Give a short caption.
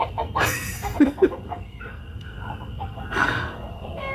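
Chickens clucking.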